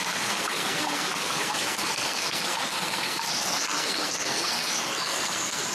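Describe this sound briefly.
Forest lakeside ambience: a steady hiss of background noise.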